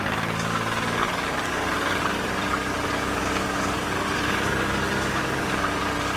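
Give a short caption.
Tractor engine running steadily under load.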